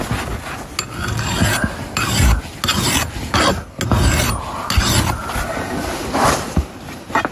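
Mill bastard file rasping across the steel edge of an axe-head hide scraper in a series of short strokes, sharpening the blade.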